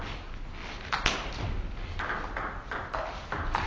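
Table tennis ball clicking in a rally: sharp pings of the celluloid ball on the table and off the rubber bats, the sharpest about a second in.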